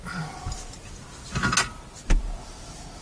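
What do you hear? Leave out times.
Plastic wiring-harness plugs clicking and rattling as they are pushed into the back of a metal-cased car stereo head unit, with scattered small clicks and handling noise.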